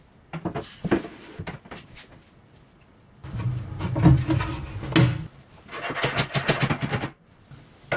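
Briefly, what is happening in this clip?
Hand-work sounds of fitting an aluminium handle-less (Gola-type) kitchen profile under a countertop: a string of separate clicks, taps and knocks of metal parts and fixings.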